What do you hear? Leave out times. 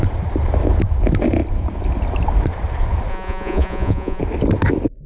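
Camera microphone dipped into a shallow stream: sloshing, splashing water with sharp knocks against the camera.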